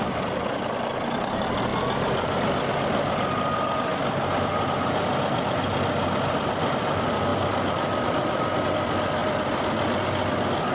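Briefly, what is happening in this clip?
Caterpillar 3406B inline-six turbo diesel in a 1987 Peterbilt 379 idling steadily, with a thin high whine over the engine note.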